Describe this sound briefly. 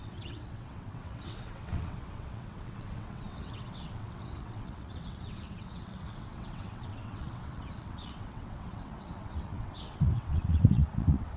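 Outdoor ambience with many short, high bird chirps scattered throughout over a low steady rumble.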